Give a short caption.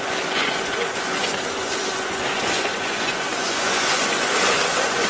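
Snowmaking guns spraying.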